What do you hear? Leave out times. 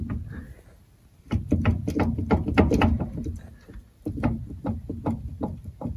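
A screwdriver levering against the ring gear and carrier of an open front differential on a Ford F-250 Highboy. Metal clicks and clunks come in three spells as the gear is rocked to check the bearings for play.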